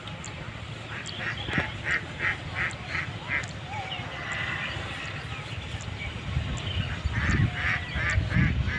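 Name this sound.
waterfowl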